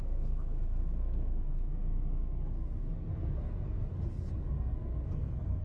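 A car driving along a road: a steady low rumble of engine and road noise, heard from inside the moving car.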